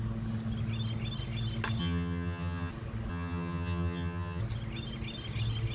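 A steady low mechanical hum, with a small bird's quick high chirps twice and a single sharp click just before two seconds in.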